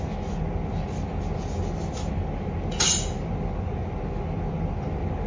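Steady low background hum with a few faint light taps, and a short rustling swish about three seconds in and again at the end, from a hand handling and tapping a phone.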